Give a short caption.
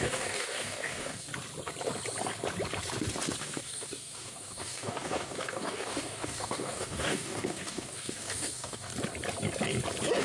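Farm animals calling on and off in short irregular sounds.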